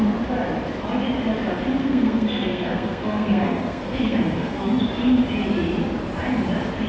Altstadt-Nord, Köln, Deutschland - Köln Hauptbahnhof / Cologne Central Station
Geräusche aus dem Kölner Hauptbahnhof, Gleis 10. / Noise from the Cologne main train station, railway 10.